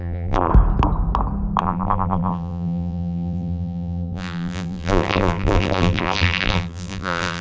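Small glass vial dropped on a wooden floor: it strikes about half a second in and bounces with clinks coming quicker and quicker until it settles. A few loud thumps follow near the end.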